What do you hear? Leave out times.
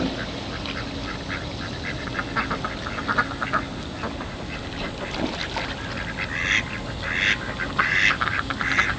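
Pet domestic ducks quacking over and over.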